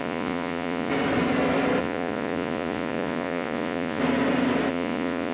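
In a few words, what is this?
excavator engine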